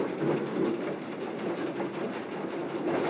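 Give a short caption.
Aveling & Porter steamroller on the move: the steam engine's steady running with continual rattling and clanking of its motion and gearing.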